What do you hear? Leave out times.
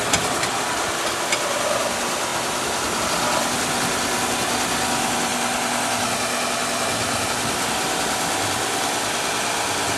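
John Deere 6155R tractor's diesel engine idling steadily, with no revving.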